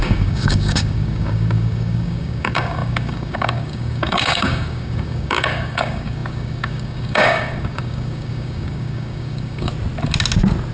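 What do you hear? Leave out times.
Socket ratchet clicking and knocking in short, uneven bursts as it loosens the coolant drain bolt under a Honda NT700V's engine, over a low steady hum.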